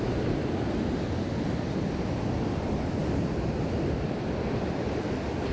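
Sea surf breaking and washing over a rocky shore, a steady rushing sound.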